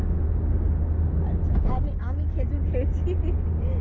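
Steady low rumble of road and engine noise inside a moving car's cabin, with women's voices chatting over it.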